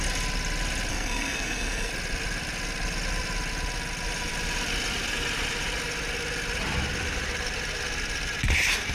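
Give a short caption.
Go-kart engine running steadily under way, heard from on board the kart, its pitch rising and falling with the throttle through the corners.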